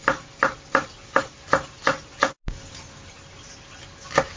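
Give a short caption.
Kitchen knife chopping on a wooden cutting board.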